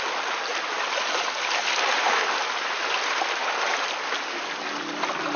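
Water rushing and splashing in a steady stream of small splashes. About five seconds in, a low steady hum joins it.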